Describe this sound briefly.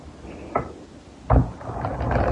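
A drawer being opened and something put into it. There is a click.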